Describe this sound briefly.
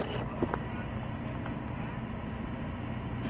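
Fire engine idling steadily in the background, a low hum.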